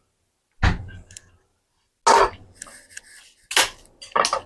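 Kitchen items such as utensils and dishes being handled and set down on hard counters: four separate sharp clatters, spaced unevenly, the last two close together.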